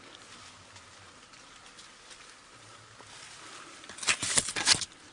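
Fig leaves and twigs rustling close to the microphone in a few short bursts about four seconds in, after a stretch of faint background noise.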